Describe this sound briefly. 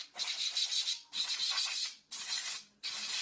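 Can of compressed-air duster spraying through its straw nozzle in five short hissing bursts with brief gaps, blowing dust out of a heat sink.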